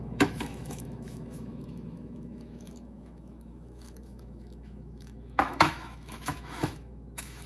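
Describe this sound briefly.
Plastic-wrapped plastic cups and a metal baking tray being handled: scattered sharp clicks and knocks.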